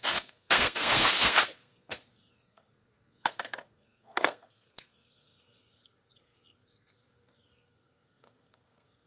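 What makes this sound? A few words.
air blow gun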